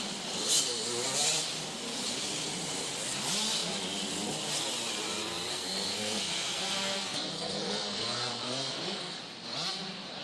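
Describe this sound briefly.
Several small motocross bikes, among them a KTM 65 SX two-stroke, revving around an indoor dirt track. Engine pitch rises and falls over and over as the riders open and close the throttle, with several engines overlapping in the hall.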